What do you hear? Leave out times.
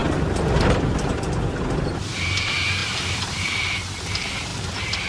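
Land Rover four-wheel drive's engine running as it drives over rough ground, heard inside the cab with rattling.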